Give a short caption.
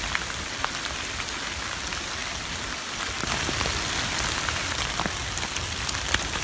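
Steady rain falling in a forest, countless small drop hits on leaves and ground making a soft hiss.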